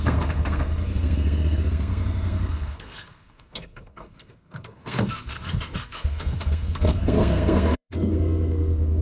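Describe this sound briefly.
Honda Talon 1000's parallel-twin engine running cold at a steady idle.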